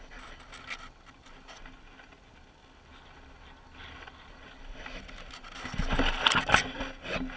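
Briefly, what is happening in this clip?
Handling noise from a camera fixed to a fishing landing net as the net is moved about in a boat: irregular knocks, bumps and rubbing against the net's frame and mesh.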